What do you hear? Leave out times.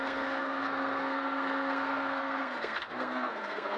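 Volkswagen Golf 16S rally car's four-cylinder 16-valve engine held at high revs under full throttle, heard from inside the cabin. The engine note stays steady.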